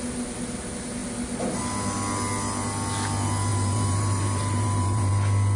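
MPM AP36 solder-paste stencil printer running through its reset cycle: a low motor hum with a faint higher whine comes in about one and a half seconds in and grows steadily louder.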